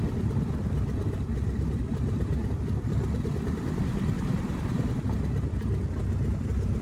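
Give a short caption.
Tiger Moth biplane's de Havilland Gipsy Major four-cylinder inverted inline engine running steadily at low power while taxiing, heard from the open cockpit.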